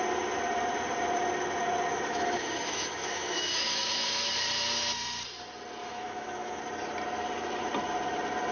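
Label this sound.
bandsaw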